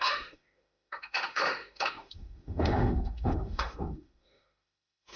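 Metal knocks and clunks against a steel truck frame rail while bolts are fitted by hand: a few sharp knocks in the first two seconds, then a longer clattering scrape.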